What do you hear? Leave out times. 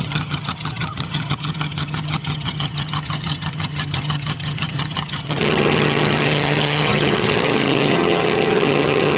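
Rat rod engine running at a lumpy, fast-pulsing idle.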